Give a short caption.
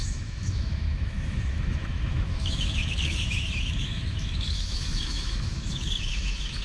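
Electric go-kart's tyres squealing in repeated short bursts as it slides through corners, over a steady low rumble of the kart at speed.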